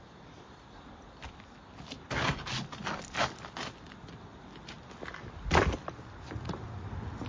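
Footsteps on loose rocks: stones crunching and knocking together underfoot in a quick run of steps about a third of the way in, then one loud clack of stone on stone shortly after halfway.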